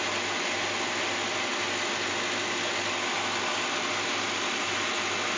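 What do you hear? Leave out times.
Marine air-conditioning plant running: a steady machine hum with a low drone and a higher steady tone over a constant rushing noise.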